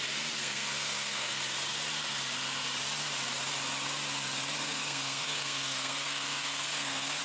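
Modified pulling tractor's big multi-cylinder engine running flat out under load as it drags the weight sled: a loud, steady, hissing blare with a low drone beneath, holding on through the pull.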